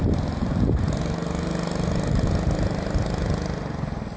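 Jet canoe's small engine running steadily at an even pitch, growing fainter as the boat moves away. Wind buffets the microphone in the first second.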